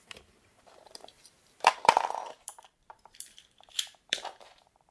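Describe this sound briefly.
Beyblade spinning tops and their plastic launchers clicking and knocking as they are handled.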